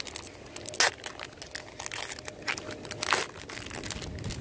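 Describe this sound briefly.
Crinkling and tearing of a baseball card pack's wrapper as it is handled and opened.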